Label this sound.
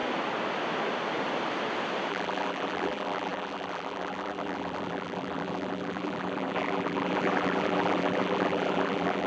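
ocean waves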